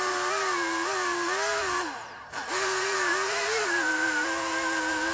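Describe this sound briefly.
Electric chainsaw cutting through a log.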